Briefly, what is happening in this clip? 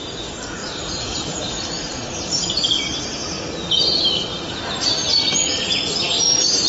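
Small songbirds singing in bursts of high, quick twittering phrases.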